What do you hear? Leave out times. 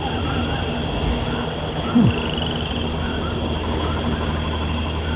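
A steady outdoor chorus of calling frogs and insects.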